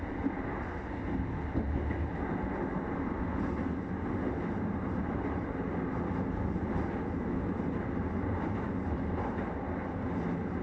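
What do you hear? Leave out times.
Running sound inside a Meitetsu 1000 series electric motor car: a steady rumble of motors, gears and wheels on the rails, with wheels clacking over rail joints.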